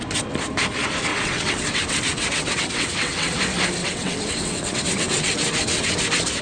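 A fine plastic-bristle brush scrubbing cleaning gel into a suede boot, in quick, even back-and-forth strokes at about five a second.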